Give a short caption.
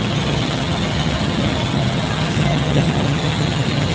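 Steady traffic noise from a congested city road.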